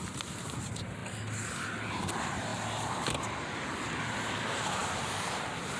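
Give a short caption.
Freeway traffic passing close by.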